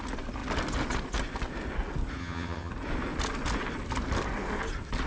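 Santa Cruz Megatower mountain bike riding down a trail: a steady rush of tyres rolling over dirt, broken by many sharp clattering knocks from the bike over rough ground.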